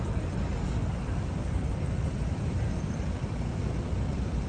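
Steady low rumble of city street traffic mixed with wind buffeting the microphone.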